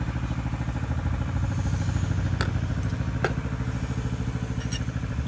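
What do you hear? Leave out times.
Forks scraping and clinking on ceramic plates and a glass salad bowl during a meal, in scattered sharp clinks. A steady low hum runs underneath.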